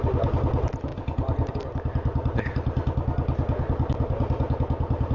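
Single-cylinder motorcycle engine with a loud aftermarket exhaust, running at low revs with a steady, rapid exhaust beat. It drops a little in loudness about half a second in.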